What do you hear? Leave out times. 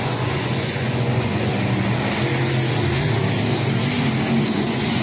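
A pack of dirt late model race cars at racing speed, their V8 engines making a continuous loud drone whose pitch wavers and shifts as cars go by.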